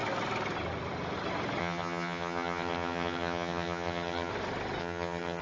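Homemade remote-control toy tractor running as it drives slowly over concrete, with a steady engine-like chugging.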